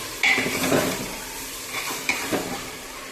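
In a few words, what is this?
stirring pot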